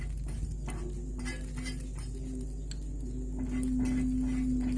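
Pastry brush dabbing and scraping cooking oil around the cavities of a heated metal pukis mould, giving a run of irregular light taps and scrapes over a faint sizzle. A steady low hum comes in a little past halfway.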